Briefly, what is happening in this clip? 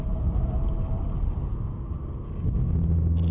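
A BMW 528i's M52B28 2.8-litre straight-six, heard from inside the cabin under hard track driving, with road and tyre rumble.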